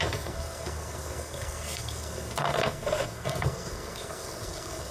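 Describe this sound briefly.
Scattered sharp clacks and knocks of a screwdriver and plastic cover being handled on a Johnson/Evinrude outboard's powerhead as the cover over the optical sensor comes off.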